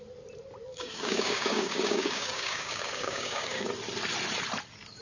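Water poured from above, splashing into the plastic bed of a toy dump truck: a steady rush that starts a little under a second in and stops about a second before the end.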